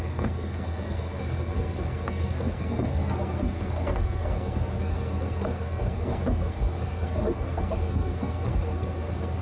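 Steady hum of a cheap Chinese diesel air heater running at full output, its blower pushing hot air through the ducting and out of a floor vent. A few faint clicks from a hand at the vent grille.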